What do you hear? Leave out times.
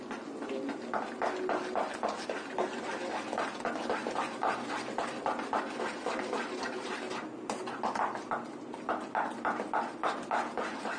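Idli batter being mixed by hand in a steel bowl.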